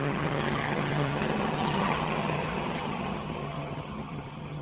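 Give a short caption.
A passing vehicle's engine and road noise.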